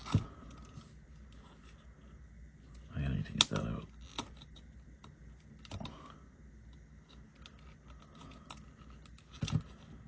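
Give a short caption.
Scattered sharp clicks and taps of hard plastic as fingers work at the Playmates Pizza Tossin' Michelangelo figure's spring-loaded pizza launcher, trying to free pizza discs jammed in it from overloading.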